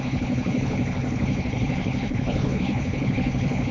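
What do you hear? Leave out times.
An engine idling steadily with an even, fast pulse.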